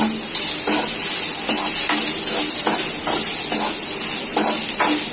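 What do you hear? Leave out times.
Sliced onions sizzling steadily in hot oil in a kadhai, being fried until they turn reddish-brown. A steel spoon stirs them, scraping and clinking against the pan many times.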